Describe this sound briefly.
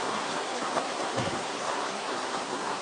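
Small mountain creek running over rocks in shallow riffles and little cascades: a steady rush of flowing water.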